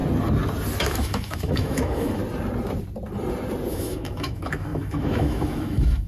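Wooden wardrobe drawers being slid open and shut by hand, with several soft knocks and rubbing sounds, over a low steady hum.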